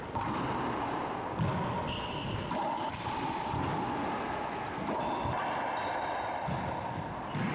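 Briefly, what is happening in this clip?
A doubles racquetball rally: the rubber ball cracks off racquets and rebounds off the court walls and floor in a quick, irregular run of sharp hits. The hits echo around the enclosed court.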